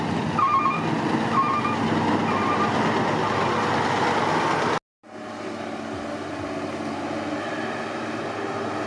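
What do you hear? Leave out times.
Heavy diesel machinery running steadily: a Caterpillar E200B hydraulic excavator digging, and a Hyundai dump truck driving.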